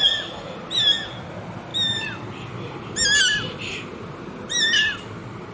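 Kittens squeaking and mewing while play-fighting: six short, high-pitched, wavering cries at roughly one-second intervals.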